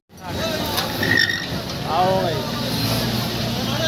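JCB backhoe loader's diesel engine running with a steady low hum under a crowd's voices and calls. The sound cuts out briefly a fraction of a second in.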